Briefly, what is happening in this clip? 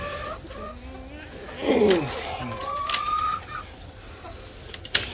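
Domestic hens calling and clucking, several short calls that rise and fall in pitch, with a few sharp clicks in between.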